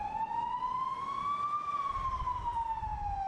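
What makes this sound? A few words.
siren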